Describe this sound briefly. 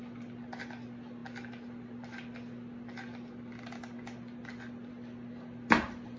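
A hot glue gun's trigger clicking faintly and repeatedly as glue is squeezed out in lines.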